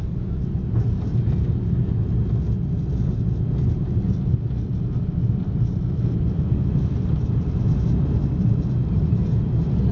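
Cabin noise of an Airbus A340-600 during takeoff: a steady, loud low rumble of its four Rolls-Royce Trent 500 engines and the airflow, heard from inside the passenger cabin.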